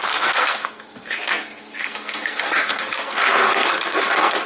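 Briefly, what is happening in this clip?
A clear plastic vacuum-sealer bag and cardboard ammunition packaging rustling and crinkling as they are handled, with scattered small clicks.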